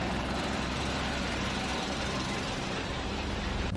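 Heavy tanker truck's diesel engine running low with road noise as the truck rolls past, fading slightly.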